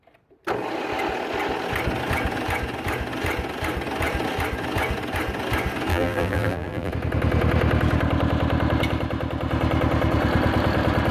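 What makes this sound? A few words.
diesel engine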